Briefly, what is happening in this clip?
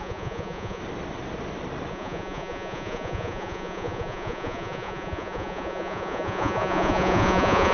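Cars driving past on a road: steady traffic noise.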